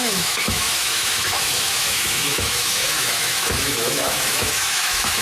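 Food frying in a pot on the stove, a steady sizzle, with a spatula stirring and a few knocks of the utensil against the pot.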